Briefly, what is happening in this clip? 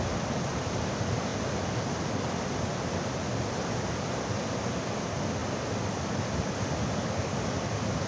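River rapids: water flowing steadily over and around large boulders in an even, unbroken rush.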